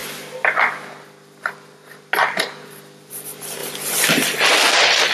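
A few light clicks and knocks of hands working at a mini dirt bike's fuel tank and filler cap after refuelling, then a louder rustle of a padded jacket passing close by, about four seconds in. A faint steady hum runs underneath.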